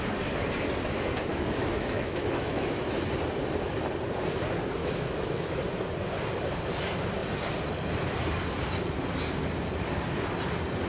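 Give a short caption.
Freight train cars rolling by, their wheels clicking steadily over rail joints, with a few brief wheel squeals.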